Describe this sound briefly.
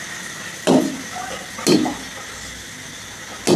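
Stylus tapping on an interactive smart-board screen.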